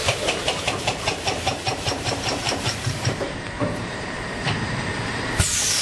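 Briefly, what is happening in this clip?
Tobacco packing machine running, with rapid steady mechanical clicking.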